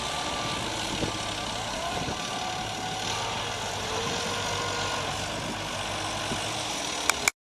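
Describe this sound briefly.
Farm machinery running: the engines of a JCB telehandler and a tractor working.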